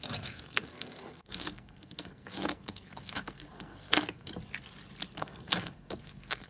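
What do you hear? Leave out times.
Slime being squeezed and pressed by hand, with dense wet crackling and popping: first crunchy slime packed with foam beads.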